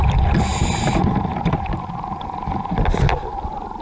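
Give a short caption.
Underwater sound of a diver breathing.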